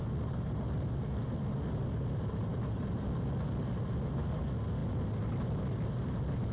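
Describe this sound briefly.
John Deere 9500 combine running while it harvests standing corn: a loud, steady machine rumble.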